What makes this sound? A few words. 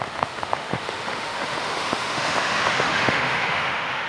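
rain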